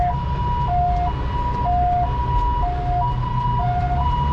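Fire truck's two-tone hi-lo siren sounding, switching between a higher and a lower note about every half second, heard from inside the cab over the low, steady run of the truck's engine.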